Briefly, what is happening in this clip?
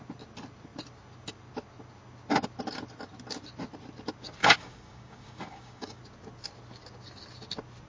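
Aluminium plates and small gear assemblies clinking and knocking as they are handled and set down on a wooden desk: irregular sharp clicks and taps. A faint steady low hum runs underneath.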